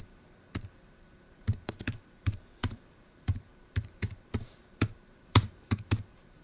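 Typing on a computer keyboard: irregular, sharp key clicks as a short phrase is typed into a browser search bar.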